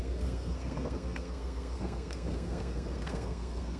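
Steady low drone of a docked car ferry's onboard machinery, with a faint hum above it and a few light ticks.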